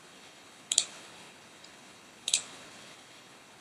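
Two faint, short computer mouse clicks about a second and a half apart, in near silence.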